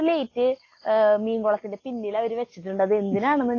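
A woman's voice close to the microphone, with some long held pitches. Behind it, crickets give a steady high trill.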